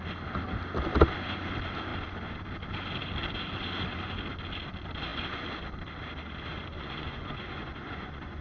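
Motorcycle riding slowly along a street: steady wind and road noise over a low engine hum, with a single sharp knock about half a second in.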